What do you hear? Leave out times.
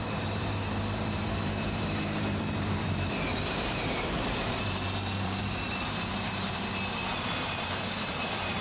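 Heavy diesel dump truck engines running hard under load on a steep climb, a steady deep drone.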